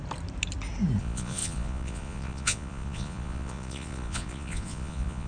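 A toddler chewing a mouthful of spaghetti, faint wet mouth smacks and small clicks scattered through, the sharpest about two seconds in.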